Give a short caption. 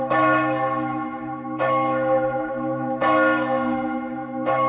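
A great church bell swung in full peal at a high swing angle, heard close up from inside the belfry. Its clapper strikes in a steady, even rhythm, each stroke ringing out over a low hum that sounds on without a break between strokes.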